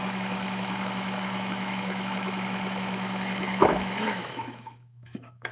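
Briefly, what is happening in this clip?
Work Sharp belt sharpener with Blade Grinding Attachment running steadily with its belt free, a constant motor hum with belt hiss.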